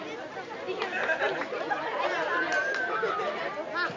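Crowd chatter: many voices, children's among them, talking and calling over one another.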